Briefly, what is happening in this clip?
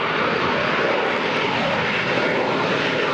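Harrier jump jet's Rolls-Royce Pegasus vectored-thrust turbofan running loud and steady as the jet hovers.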